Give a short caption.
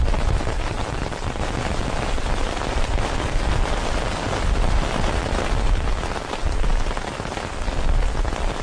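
Heavy rain falling steadily, a dense hiss that swells and eases a little.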